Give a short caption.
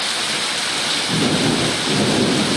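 Torrential rain pouring down steadily in a loud, even hiss.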